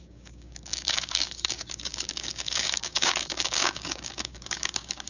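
The plastic wrapper of a 2019 Topps Chrome baseball card pack being torn open and crinkled, starting about half a second in.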